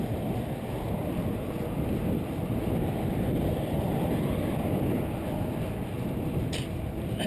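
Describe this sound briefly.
Wind rushing over a chest-mounted action camera's microphone together with the tyre rumble of a mountain bike rolling on pavement.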